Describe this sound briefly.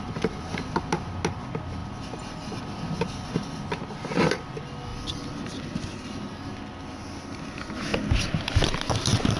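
Light clicks, taps and rattles of a mini fridge's removable rack being handled.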